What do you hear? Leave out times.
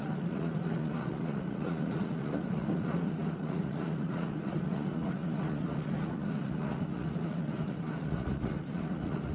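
Steady low rumble and hum of a narrow-gauge steam train.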